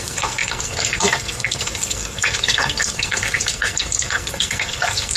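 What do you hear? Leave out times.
Battered chicken tenders deep-frying in a pot of hot oil: the oil sizzles with a dense, irregular crackle of small pops.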